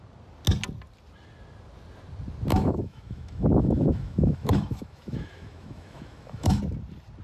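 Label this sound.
axe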